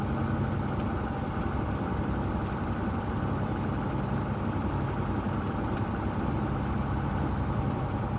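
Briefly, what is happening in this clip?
Piston engine and propeller of a single-engine light airplane, heard from inside the cabin, running steadily.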